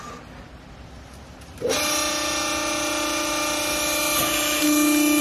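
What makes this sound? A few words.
hydraulic baler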